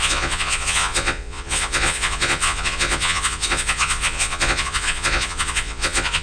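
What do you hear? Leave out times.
Fast continuous typing on a Team Wolf Vodstorm mechanical keyboard with Outemu Blue clicky switches.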